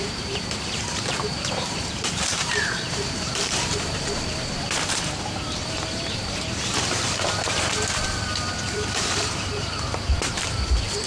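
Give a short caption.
Sapodilla leaves and branches rustling as fruits are pulled and snapped off by hand, with sharp crackling snaps several times. A steady high insect drone runs underneath.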